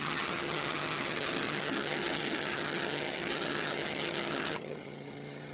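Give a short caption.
A small engine runs steadily.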